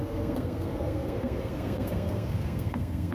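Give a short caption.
Steady hum of street traffic, with a few sharp knocks of a cleaver on a wooden chopping block.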